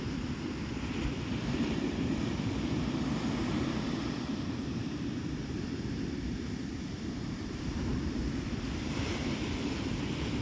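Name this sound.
ocean surf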